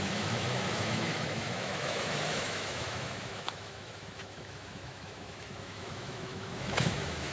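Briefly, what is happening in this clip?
Jeep engines revving while a stuck Jeep Cherokee's tyres spin, churning mud and water as a Jeep Wrangler pulls it on a tow strap.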